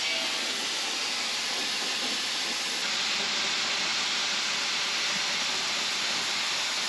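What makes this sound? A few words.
cutting torch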